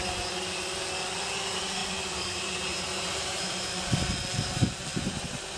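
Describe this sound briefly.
Six-rotor camera drone's propellers whirring steadily as it hovers low and settles onto the ground.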